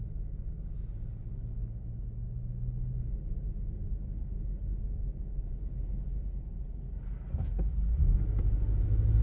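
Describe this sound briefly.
Car driving on a snowy street.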